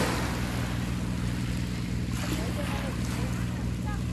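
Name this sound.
waves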